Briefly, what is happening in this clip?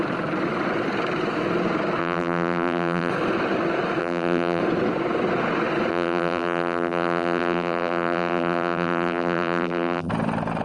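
Rescue helicopter hovering: a steady, loud rush of rotor and turbine noise.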